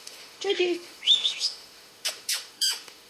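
Small pet parrots calling: a short high chirp about one and a half seconds in, then three sharp, quickly falling calls in quick succession near the end.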